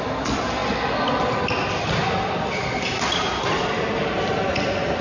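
Badminton rally: sharp cracks of rackets striking the shuttlecock, about one a second, with a few short squeaks between the hits.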